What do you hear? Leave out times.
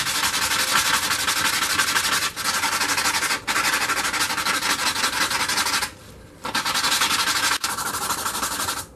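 Stainless steel stamp head being hand-sanded on 220-grit sandpaper.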